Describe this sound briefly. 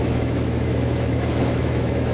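Engine of a KiHa 47 diesel railcar running steadily under way, heard inside the passenger car, over the rumble of wheels on rail with a few faint clicks.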